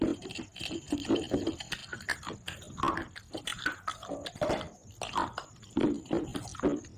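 Close-miked crunching and chewing in the mouth, biting through pieces of baked clay pot: a quick, irregular run of sharp crisp crunches with wetter chewing between them.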